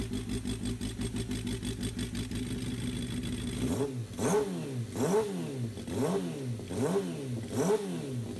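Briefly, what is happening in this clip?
1994 Suzuki GSX-R 750's inline-four engine running on newly fitted ignition coils. It idles steadily.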